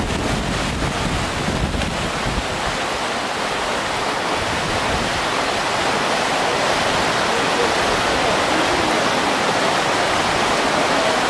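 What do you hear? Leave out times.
Steady rush of whitewater rapids on a river slalom course.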